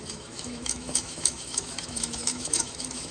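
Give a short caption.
A metal wire whisk beats quickly around a stainless steel saucepan, making fast, irregular clicks and scrapes as flour is worked into boiling liquid for choux paste. It is whisked fast so the flour doesn't form lumps. A low, steady hum comes and goes underneath.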